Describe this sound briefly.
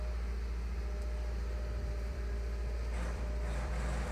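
Liebherr A 309 Litronic wheeled excavator running, its engine steady under a high whine.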